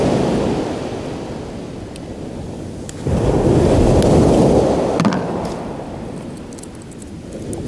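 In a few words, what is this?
waves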